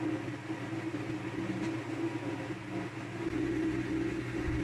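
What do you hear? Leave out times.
A steady machine drone with several held tones.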